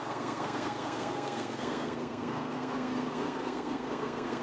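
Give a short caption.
Gravely 432 tractor's engine running steadily under load as it drives a rotary power brush sweeping snow off a path.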